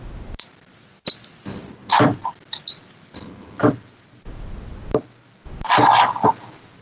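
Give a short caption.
Several sharp, irregular clicks at a computer, made while the shared slides of a video call are being brought back up.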